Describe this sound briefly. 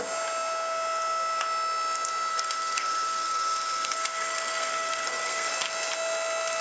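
Log splitter running with a steady whine while its wedge forces through wooden boards and old shoes, the wood cracking and splintering.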